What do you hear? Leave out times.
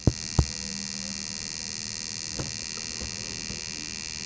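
IKEA Sjöss 30W USB-C charger buzzing while plugged in with no device connected, picked up close against its case.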